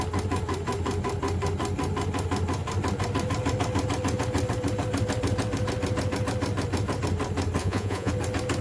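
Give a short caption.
Janome Memory Craft 8000 embroidery machine stitching out a design. A few clicks as it starts.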